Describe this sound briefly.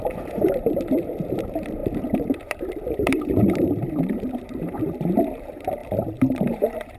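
Muffled underwater gurgling and bubbling around a camera moving through the water.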